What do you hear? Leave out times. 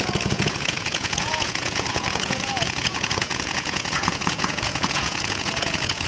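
Many paintball markers firing at once across the field: a dense, unbroken crackle of shots, with voices mixed in.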